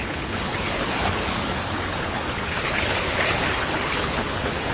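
Steady outdoor waterside ambience: an even wash of sea water and wind noise over open water.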